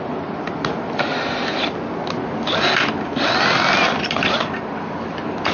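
Power drill running in several short bursts as its bit cuts through the thin steel lid of an Altoids mint tin.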